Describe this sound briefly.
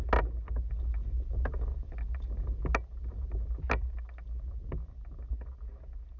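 Outrigger sailing canoe moving fast through chop: wind rumbling on the camera microphone and water rushing and splashing along the hull, with frequent knocks.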